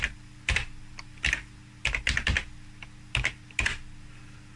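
Computer keyboard keys clicking as text is typed, a few keystrokes at a time with short pauses between.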